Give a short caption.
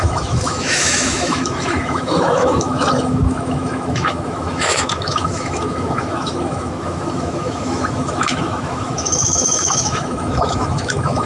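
Water lapping and gurgling against the hull of a small boat as it moves slowly along, with scattered knocks.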